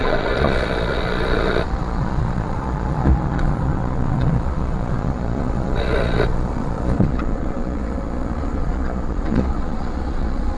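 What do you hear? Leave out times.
Car engine idling, heard from inside the cabin as a steady low hum.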